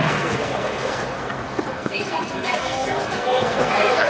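Indistinct chatter of several people in a large indoor sports hall, with no clear words, opening with a sudden sharp thump.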